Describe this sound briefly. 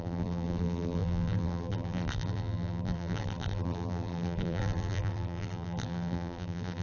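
Small motorcycle engine running steadily at low speed, with scattered clicks and knocks as the bike rides along a bumpy dirt track.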